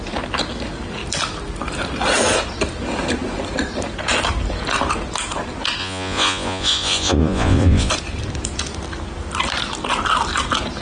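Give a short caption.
Close-miked chewing and biting of food: irregular crisp clicks and wet mouth sounds as a person eats.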